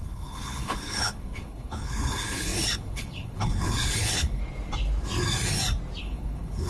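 Steel scissor blade being sharpened on a wet combination whetstone: about five rasping strokes, one every second and a half or so.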